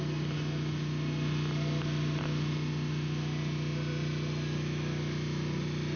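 Steady mechanical hum with a constant hiss of bubbling water, from the air pump of an illuminated bubble water wall.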